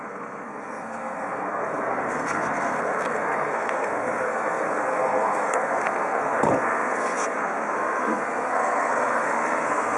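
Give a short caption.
Toyota Celsior's 1UZ-FE V8 idling steadily, a smooth idle that the seller calls in good condition.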